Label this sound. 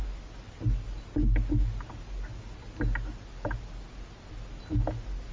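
kayak hull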